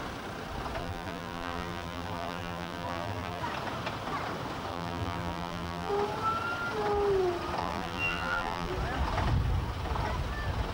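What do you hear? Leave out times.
Vintage single-deck bus engine running as the bus moves slowly forward and pulls up.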